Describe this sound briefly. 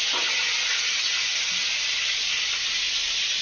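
Pieces of raw green plantain, still wet from soaking, dropped into hot oil in a hammered brass kadai.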